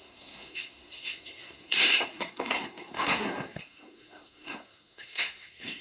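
Metal pressure cooker and utensils clanking on a gas stove: a sudden loud clatter about two seconds in, then several knocks and scrapes, and a sharp clink near the end.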